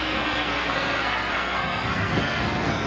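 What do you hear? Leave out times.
IHC 4366 four-wheel-drive tractor's DT-466 turbocharged diesel running steadily under load while pulling a cultivator.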